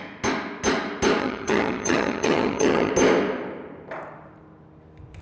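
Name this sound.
hammer and chisel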